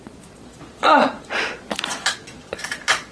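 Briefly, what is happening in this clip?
Crisp crunches of a Tostitos tortilla chip being bitten and chewed.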